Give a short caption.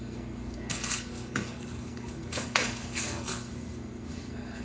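Scattered small clicks, scrapes and rustles of hands handling bicycle cables and fittings.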